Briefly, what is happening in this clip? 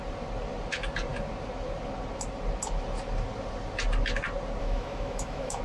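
Computer keyboard typing and mouse clicks, faint: scattered sharp clicks, some in quick pairs and threes, as numbers are keyed into a form.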